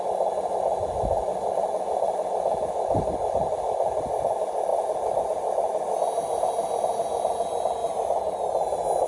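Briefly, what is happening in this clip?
Small electric drive motor and gearing of a homemade RC truck whining steadily as it crawls along.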